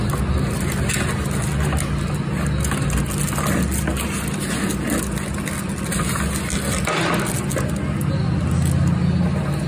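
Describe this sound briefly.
Handling of a cardboard box and plastic-wrapped batteries: scattered rustles and clicks.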